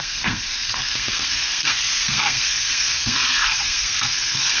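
Veal heart pieces and chopped hot peppers sizzling in a hot frying pan as a utensil stirs them, with a steady hiss and scattered clicks and scrapes against the pan, the sharpest about half a second in.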